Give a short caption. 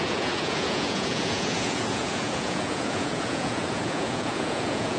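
Rocky mountain stream rushing over boulders in small whitewater cascades, a steady rush of water.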